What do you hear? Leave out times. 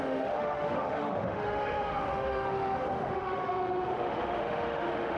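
Running noise inside an E233-series electric train's motor car: the traction motors whine in several tones that fall steadily in pitch, the sign of the train slowing down.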